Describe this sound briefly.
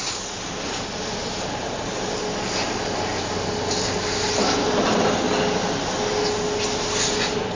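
1 kW fiber laser cutting machine cutting lettering into steel sheet: a steady hiss of assist gas from the cutting head, dropping out briefly a few times as the head moves between letters.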